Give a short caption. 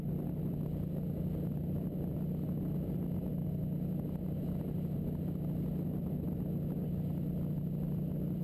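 Racing motorcycle engine running hard at steady speed.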